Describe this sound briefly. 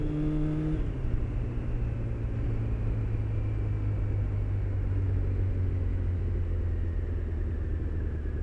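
Honda CBR600 motorcycle's inline-four engine heard from inside the rider's helmet, over wind and road rush.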